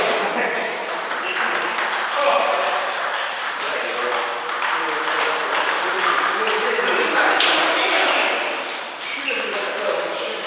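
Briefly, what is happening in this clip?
A table tennis ball clicking now and then off paddles and the table, amid men's voices talking.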